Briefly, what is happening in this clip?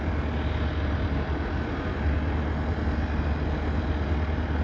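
Steady low engine rumble with a hiss over it and a few faint steady whining tones, unchanging throughout.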